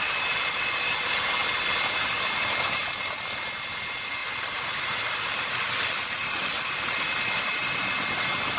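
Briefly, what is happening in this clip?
Helicopter turbine engine and rotor heard from inside the cabin, an even noise with a steady high-pitched whine.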